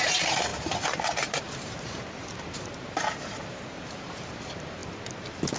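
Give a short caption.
Small metal camp gear clattering and clinking as it is handled.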